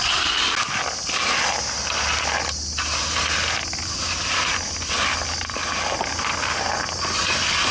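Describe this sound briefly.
Raw peanuts and flour being tossed and rubbed by hand in a large aluminium basin: the peanuts rattle and scrape against the metal in irregular strokes, over a steady high hiss.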